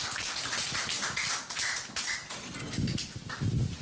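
Audience applauding with a dense patter of hand claps that thins out and dies away about two and a half seconds in.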